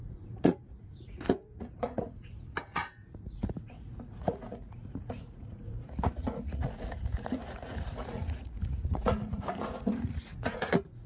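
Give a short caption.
Paper seed packets being shuffled and handled, rustling and crinkling with a few sharp snaps.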